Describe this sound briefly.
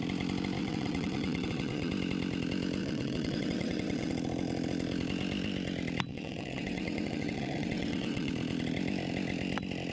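Husqvarna 572 XP two-stroke chainsaw running steadily while it is set down. Over it come three sharp knocks of an axe driving a plastic felling wedge into the back cut.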